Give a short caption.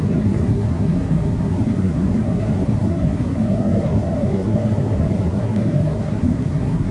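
Steady low rumble of a Boeing 767's jet engines and airflow heard inside the passenger cabin.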